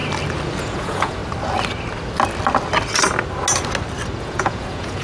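Steamed clam shells clinking against a metal slotted spoon and the enamelware pot as they are scooped out: a handful of sharp clicks and clacks, most of them between about two and a half and four seconds in.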